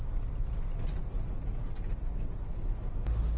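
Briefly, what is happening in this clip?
Motorhome driving along a road, heard from inside the cab: a steady low rumble of engine and road noise with a few faint clicks.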